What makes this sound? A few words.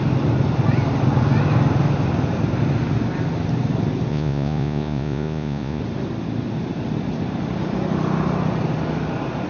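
vehicle horn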